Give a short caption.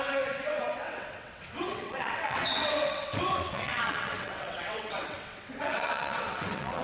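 Several voices shouting and calling at once while balls bounce and smack on the hard sports-hall floor, all echoing in the large hall.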